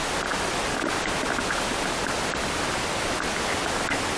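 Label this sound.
camera handling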